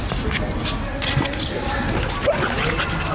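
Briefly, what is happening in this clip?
Two dogs, a toy poodle and a large fluffy dog, playing.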